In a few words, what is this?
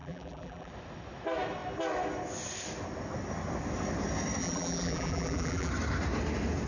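train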